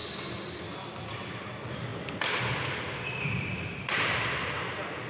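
Badminton rackets striking the shuttlecock during a doubles rally: three sharp hits about a second and a half to two seconds apart, each echoing in a large hall.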